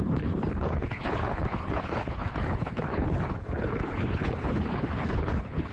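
Heavy wind buffeting on the microphone of a camera carried on an RKS Newlight 125 Pro motor scooter riding at highway speed, a dense rumbling rush that never lets up, with road noise underneath.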